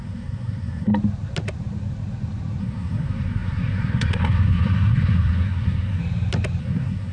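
A steady low engine hum runs throughout, with a few sharp clicks scattered through it and a faint higher whine swelling in the middle.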